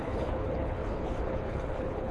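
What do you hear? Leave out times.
Yamaha NMAX scooter riding at a steady low speed: the engine holds a steady tone over a constant low rumble of wind and road noise.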